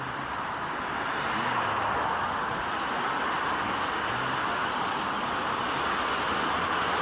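Road traffic noise: a steady hiss of vehicles on the road, swelling a little about two seconds in.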